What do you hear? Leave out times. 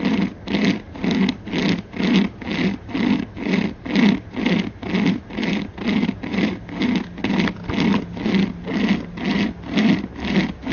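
Hand-pulled chain saw cutting through a pine trunk.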